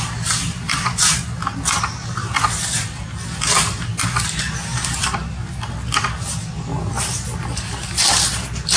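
A mother macaque chewing food, giving irregular crisp crunches and clicks.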